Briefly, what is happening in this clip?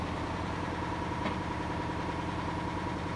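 Tractor engine running steadily, powering a hydraulic log splitter.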